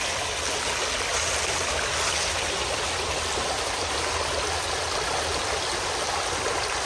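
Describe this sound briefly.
Mountain creek water rushing steadily over rocks.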